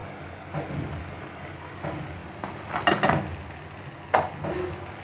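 Light clinks of a steel slotted spoon against the frying pan and a plate as a fried puri is lifted out and set down: a small cluster of clinks about three seconds in and one sharper clink about a second later.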